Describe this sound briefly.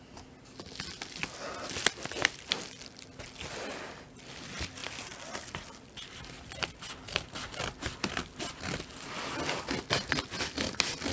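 Padded kraft mailer envelope being handled: its paper and bubble lining crinkle, rustle and crackle in quick bursts.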